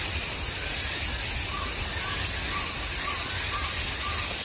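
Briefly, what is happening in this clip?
Steady high-pitched insect chorus of a summer forest.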